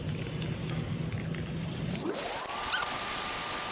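Aerosol spray paint can hissing as gloss black is sprayed over the board. A little past halfway a thin tone rises in pitch and then holds steady, with a brief squeak about three seconds in.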